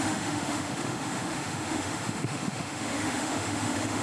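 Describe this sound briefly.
Steady, even hum of a large swarm of light-show quadcopter drones hovering overhead.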